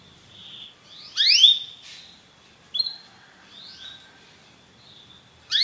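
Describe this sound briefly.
Canary singing. A short loud trill opens.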